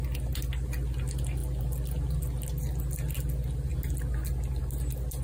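Cat eating from a plate of cat food: small irregular wet clicks of chewing and licking over a steady low hum.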